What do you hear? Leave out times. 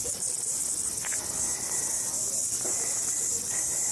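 Chorus of many cicadas singing during a mass emergence: a steady, high-pitched hiss.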